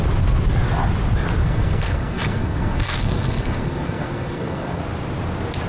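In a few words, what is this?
outdoor ambience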